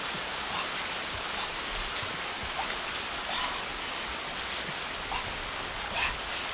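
Steady rushing outdoor background noise, with short, high rising squeaks now and then; it cuts off abruptly near the end.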